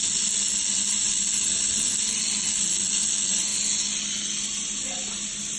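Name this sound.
tattoo machine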